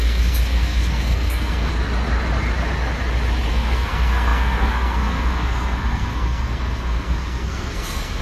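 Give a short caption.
City street traffic: an articulated city bus's engine running close by as the bus pulls along the road, over a steady low rumble of traffic, swelling and easing as vehicles pass.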